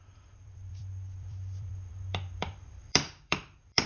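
Ball-peen hammer striking a metal driver to seat a new double lip seal into an NP231 transfer case housing: five sharp taps in the second half, irregularly spaced.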